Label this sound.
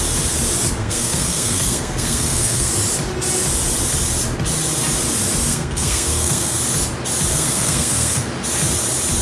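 spray can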